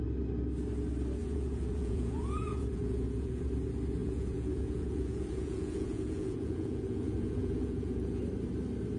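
Steady, loud low rumbling drone of a horror-film soundtrack, with a brief tone rising and falling about two seconds in.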